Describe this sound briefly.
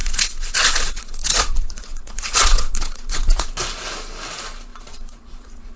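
Baseball card pack wrappers being torn open and crinkled in several bouts. Short sharp clicks of cards being handled fall between them.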